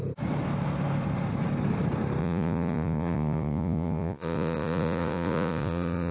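Motorcycle engine running steadily at road speed with wind rushing over the microphone. The sound drops out briefly twice, about a third of a second in and a little after four seconds, and picks up again with a slightly different tone each time.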